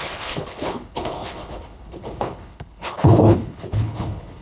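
White polystyrene foam packaging insert rubbing and creaking as it is lifted out of a cardboard box, followed by a dull knock about three seconds in and a lighter one just after.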